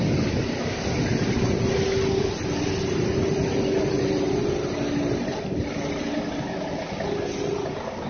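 City street ambience with motor traffic running, including a steady engine-like hum that comes and goes.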